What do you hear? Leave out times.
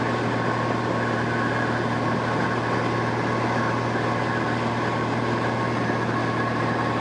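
Light high-wing airplane's engine and propeller droning steadily, heard from inside the cabin: a constant low hum with higher steady tones above it.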